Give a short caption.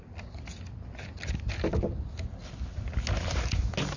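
Sheets of paper rustling as they are handled close to the microphone.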